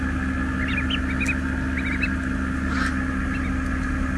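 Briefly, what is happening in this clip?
A steady hum.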